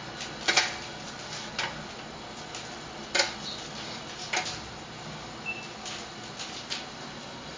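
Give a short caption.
Kitchen clatter: metal utensils and dishes clinking and knocking at irregular intervals over a steady background noise.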